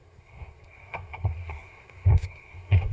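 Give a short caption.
A small boat pushing through tall, dense marsh grass.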